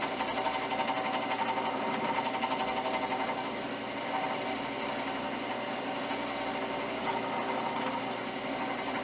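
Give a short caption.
Drill press running steadily as a small number 49 drill bit is eased slowly into a threaded metal plug, drilling a small vent hole.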